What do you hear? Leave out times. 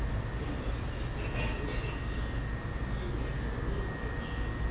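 A steady mechanical hum and low rumble with a faint high whine, as in a shop's room tone.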